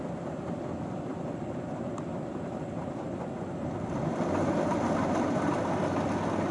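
Rice combine harvester running steadily, with its engine and threshing noise growing louder about four and a half seconds in.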